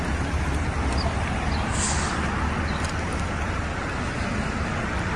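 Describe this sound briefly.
Steady low outdoor background rumble with no distinct event.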